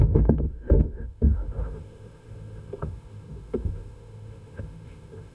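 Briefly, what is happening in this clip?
Water lapping and slapping against a fishing kayak's hull in irregular louder bursts, with scattered short knocks and clicks.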